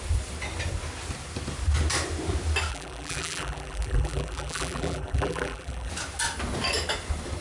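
Scattered light clicks and knocks, the sharpest about two, three and a half, five and six and a half seconds in, over a steady low hum.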